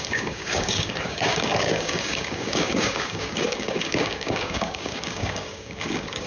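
Crinkling foil candy wrappers and a run of light clicks and taps as wrapped Mon Chéri chocolates are handled and set down on a ceramic tiered stand.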